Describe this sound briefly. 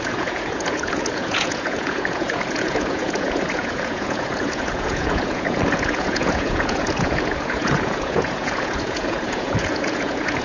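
Steaming volcanic hot-spring pool.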